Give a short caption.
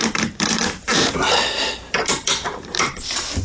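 Hand tools and metal parts handled at a motorcycle's front brake caliper: irregular clicks and scrapes.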